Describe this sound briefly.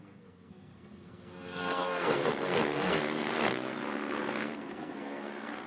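Supertwin road-racing motorcycles, twin-cylinder engines at full throttle, passing close by in a bunch.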